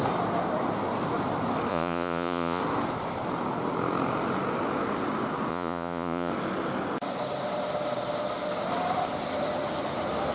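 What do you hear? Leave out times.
Street traffic noise as a Hino Ranger truck drives past below.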